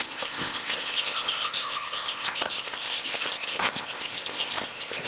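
A dense chorus of many caged European goldfinches twittering and chirping all at once. A sharp knock sounds about three and a half seconds in, with a few lighter clicks around it.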